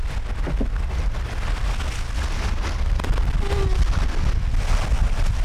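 Strong wind buffeting the microphone over choppy lake water splashing at the shore. The wind noise gets louder about three seconds in.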